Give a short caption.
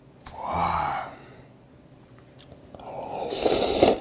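Close-up eating sounds of cold raw-squid mulhoe with ice: chewing and crunching, steel chopsticks clicking against a metal bowl, and a few louder sips or slurps.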